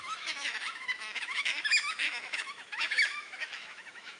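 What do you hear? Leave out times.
A flock of black cockatoos calling: many harsh, overlapping calls.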